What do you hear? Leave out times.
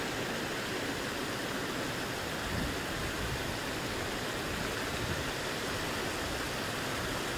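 Steady rush of fountain water pouring over the edge of a shallow reflecting pool and down a stepped cascade.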